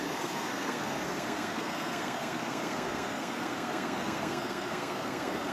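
Steady rush of water from a shallow, rocky mountain stream: an even hiss with no distinct splashes or other events.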